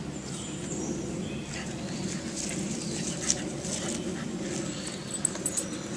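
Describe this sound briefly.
Scattered bird chirps over a steady outdoor background.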